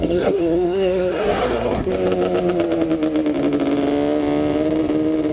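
ATV engine at high revs, its pitch wavering as the throttle is worked over a dirt jump, with a sharp thump about one and a half seconds in; it then runs on at steady high revs, the pitch slowly dropping.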